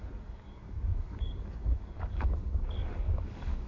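Low, gusty rumble of wind buffeting the microphone, with a few short high chirps scattered through it.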